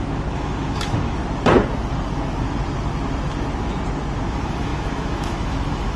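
Steady engine rumble under a vehicle extrication, with one sharp, loud crack of car metal giving way under a hydraulic rescue tool a little under one and a half seconds in.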